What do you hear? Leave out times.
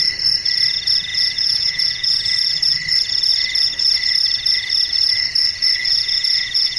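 Night insect chorus: several crickets chirping in steady pulsing rhythms at different pitches, one of them in longer trills broken by short gaps.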